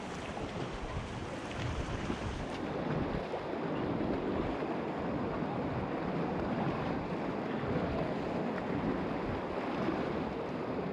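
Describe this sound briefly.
Steady rush of river water running through a rapid.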